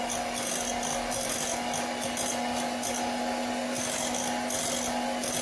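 Electric hand mixer running at a steady speed, its beaters whipping a creamy mousse mixture in a glass bowl. A steady motor hum is overlaid with irregular high scraping as the beaters rub against the bowl.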